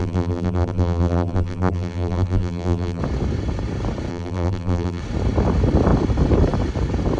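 Gusty wind buffeting the microphone in a continuous low rumble, with the loose white plastic of a grain storage bag flapping and crackling as it billows and is pulled at.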